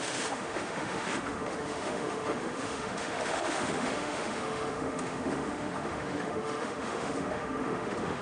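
Wind on the microphone and sea water lapping beside a boat, with a faint steady hum from the boat's engine running. Around three seconds in, a swell of splashing as the tuna thrashes at the surface.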